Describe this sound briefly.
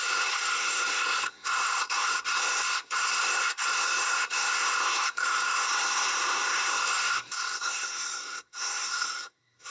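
Turning tool cutting a large oak blank spinning on a wood lathe: a steady scraping hiss of the tool shearing the wood, broken by several brief gaps.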